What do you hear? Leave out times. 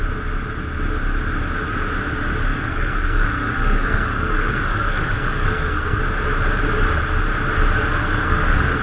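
Kawasaki KLR650 single-cylinder engine running as the motorcycle rides a sandy dirt track.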